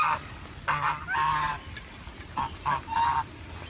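A flock of domestic geese honking, a string of about six calls, one of them drawn out about one and a half seconds in.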